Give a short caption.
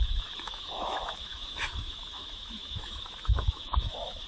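A group of hogs rooting and feeding in hay.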